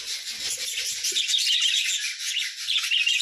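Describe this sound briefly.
A flock of budgerigars chirping and chattering, many birds at once in a dense, busy chorus.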